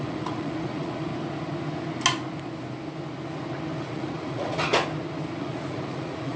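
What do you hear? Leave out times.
Large stainless-steel pot of pork trotter soup simmering on a hob, over a steady electric hum of the cooker or kitchen fan.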